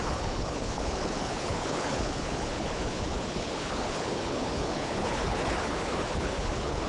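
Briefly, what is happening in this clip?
Small waves breaking and washing up on a sandy shore.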